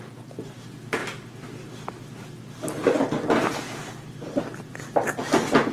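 A dog digging through a box of toys: irregular rustling and clattering as the toys are shoved about, heaviest in two spells about two and a half and five seconds in.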